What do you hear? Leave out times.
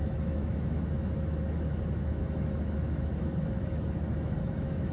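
Jet airliner's turbofan engines and rushing air heard inside the passenger cabin during the climb after takeoff: a steady low rumble with a faint constant hum above it.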